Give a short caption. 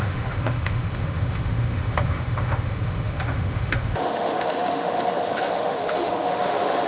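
Slices of Spam frying in hot fat in a skillet: crackling and popping, with clicks and scrapes of a spatula against the pan as slices are lifted out.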